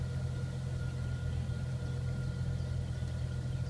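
Jeep engine idling steadily: a low, even hum with a faint steady whine above it.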